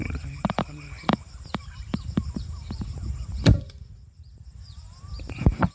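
Scattered clicks and knocks over a low rumble, then a single sharp crack about three and a half seconds in, which is the loudest sound: a shot from an air rifle at a bird.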